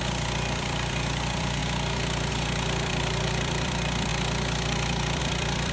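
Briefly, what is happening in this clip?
Woodland Mills portable bandsaw mill running, its gas engine driving the band blade through a log with a steady high hiss of cutting.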